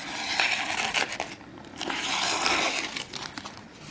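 Crinkling and rustling of paper and clear plastic wrapping as a knife is handled, in two stretches of about a second and a half each with a quieter gap between them.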